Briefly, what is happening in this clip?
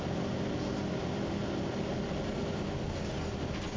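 A 2002 Blue Bird CS transit bus's Cummins ISC straight-six diesel running steadily under way, heard from inside the cabin as a steady engine drone over road noise. A few short clicks from the body sound now and then.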